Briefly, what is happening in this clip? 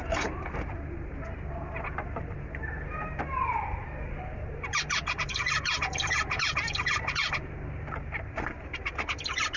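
Zebra finches calling in a cage.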